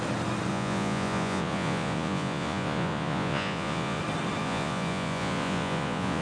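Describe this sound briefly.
Steady low machinery hum and noise of a truck assembly plant floor.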